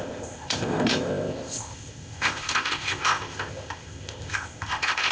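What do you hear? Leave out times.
Electric motor of a homemade plywood dog stairlift winding down to a stop.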